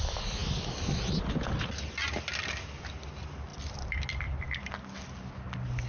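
Aerosol spray paint can hissing steadily for about a second and a half as silver paint goes onto the wall. Then footsteps crunching over dry leaves and debris on concrete, with scattered clicks and small rattles.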